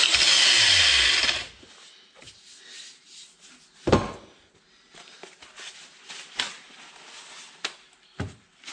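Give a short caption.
Angle grinder running against steel.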